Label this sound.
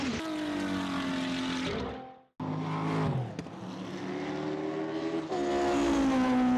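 race car engine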